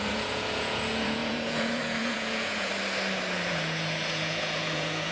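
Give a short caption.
Turbocharged diesel engine of a hot stock pulling tractor running at the starting line.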